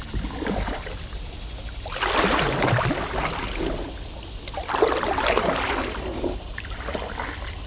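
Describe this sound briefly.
Kayak paddle strokes: the blades dipping in and out of calm water with splashes and drips.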